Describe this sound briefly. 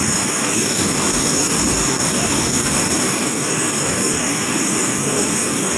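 Jetboil Flash gas canister stove burning at full flame, a steady even hiss as it heats a pot of water close to the boil.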